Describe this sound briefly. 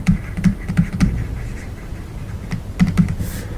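A pen stylus tapping and scratching on a tablet surface while writing by hand.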